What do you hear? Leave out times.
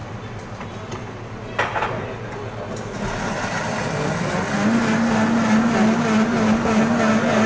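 Commercial countertop blender: a couple of knocks as the jar is seated on the base.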